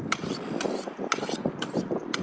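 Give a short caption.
Kitchen knife being honed on a steel.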